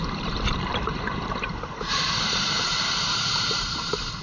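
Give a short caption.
Underwater noise picked up by a diver's camera: a steady hiss broken by bursts of bubbling from a scuba diver's breathing.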